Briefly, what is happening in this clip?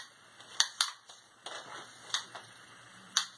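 Sharp plastic clicks from the reel of a retractable 2-in-1 Lightning and Micro USB charging cable as the cable is pulled out: a few scattered clicks.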